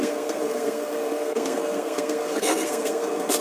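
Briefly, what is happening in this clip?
A small electric motor running steadily with a pitched hum.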